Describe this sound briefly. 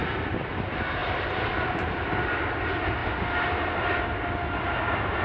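Boeing 777-300ER's twin GE90-115B jet engines at take-off thrust during the take-off roll.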